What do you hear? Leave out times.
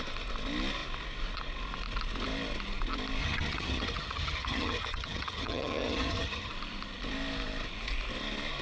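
Off-road dirt bike engine revving up and falling back over and over under hard riding.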